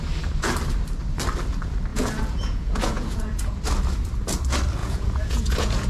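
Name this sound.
footsteps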